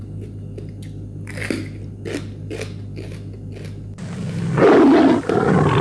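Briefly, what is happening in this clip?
Close-up eating sounds of instant noodle soup: a metal fork clicking and scraping against a ceramic bowl, with chewing and crunching.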